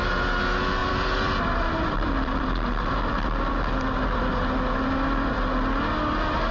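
Dwarf race car's motorcycle engine at racing speed, heard from inside the cockpit. The engine note drops about one and a half seconds in as the car goes into a turn, holds lower through the corner and climbs again near the end.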